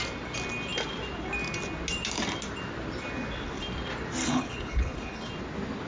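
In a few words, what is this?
wind chime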